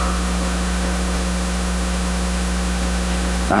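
Steady electrical mains hum, a low buzz with a stack of even overtones holding at one level. A man's voice comes in near the end.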